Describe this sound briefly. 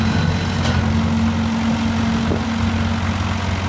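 Owatonna Mustang 1700 skid-steer loader's engine running just after start-up.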